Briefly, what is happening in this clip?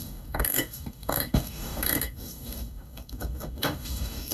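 Sharp metallic clicks and clacks from hand work on a motorcycle's handlebar clutch lever and controls, in two clusters.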